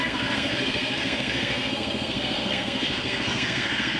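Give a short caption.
Sawmill band saw and its machinery running steadily while timber slabs are fed through the blade, with a single thump late on.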